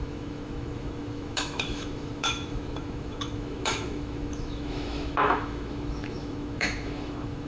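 A metal spoon clinking and scraping against a mixing bowl and a small metal baking pan: about half a dozen sharp clinks, the loudest about five and a half seconds in.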